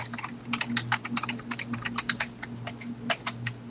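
Typing on a computer keyboard: a quick, irregular run of faint key clicks, over a low steady hum.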